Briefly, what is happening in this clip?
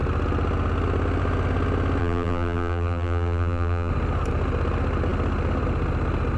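Honda Rebel 1100's parallel-twin engine running at a steady speed.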